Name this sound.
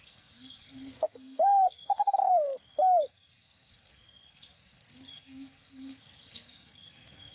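dove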